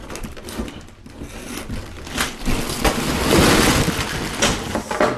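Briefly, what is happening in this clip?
Packaging of a large LEGO Technic set being opened and handled.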